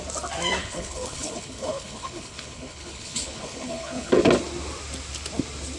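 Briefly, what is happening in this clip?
A flock of free-range chickens clucking.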